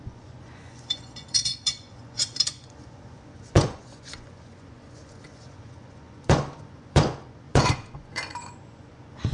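Steel lathe parts clinking and knocking as the bull gear is worked off a South Bend 13-inch lathe spindle: a few light ringing clinks about one and a half seconds in, then five sharper knocks spread through the rest.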